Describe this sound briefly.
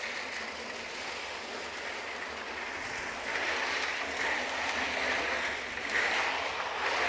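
Tractor-mounted, PTO-driven three-point concrete mixer turning a wet batch of gravel, cement and sand: a steady sloshing, rushing churn that swells and fades as the mix tumbles in the drum, with the compact tractor's diesel engine running underneath.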